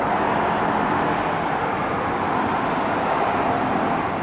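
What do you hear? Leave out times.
Steady outdoor background noise, a low rumble and hiss.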